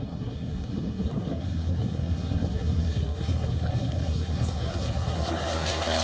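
A World War II-era single-engine propeller warplane's engine running as the plane moves along the runway. It is a low throbbing that grows louder, and a steadier, higher engine tone joins in about five seconds in.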